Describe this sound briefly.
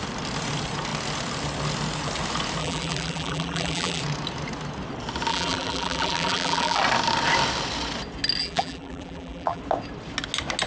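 Aerosol chain cleaner and lube hissing onto a motorcycle drive chain at the rear sprocket, with brush scrubbing on the chain.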